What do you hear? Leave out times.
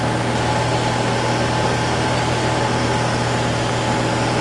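Light aircraft's piston engine and propeller droning steadily in level flight, heard inside the cabin as an even low hum with no change in pitch.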